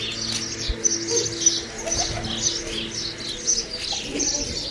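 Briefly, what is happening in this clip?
Domestic pigeons cooing.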